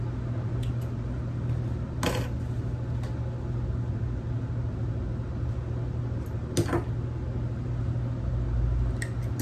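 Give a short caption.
Satin fabric pieces handled on a sewing table, with a few sharp clicks and soft knocks scattered through. A steady low hum runs underneath.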